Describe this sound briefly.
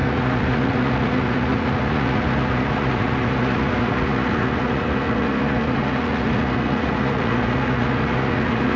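Ultralight aircraft engine and propeller running steadily in flight, a loud even drone heard from the open cockpit.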